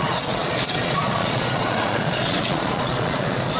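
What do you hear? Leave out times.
Outdoor ambience: a steady, thin, high-pitched hum, like an insect's.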